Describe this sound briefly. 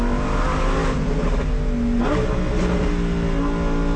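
Lamborghini Huracán STO's naturally aspirated 5.2-litre V10 under way. It climbs in pitch as it accelerates.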